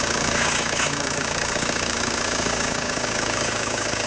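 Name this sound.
jeep engine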